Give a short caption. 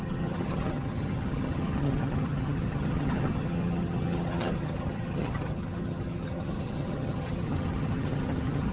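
Caterpillar 320 hydraulic excavator working: its diesel engine runs steadily under load, with a thin whine that comes and goes as the hydraulics work, and a couple of sharp knocks.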